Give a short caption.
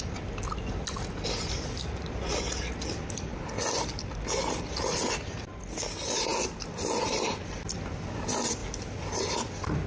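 A person eating noodles in spicy broth with chopsticks: irregular loud slurps as mouthfuls of noodles are sucked in, with quieter chewing between them.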